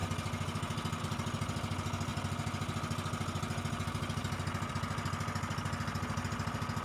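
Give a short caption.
Fishing boat's engine running steadily at an even speed, with a fast, even chugging, as the boat travels under way.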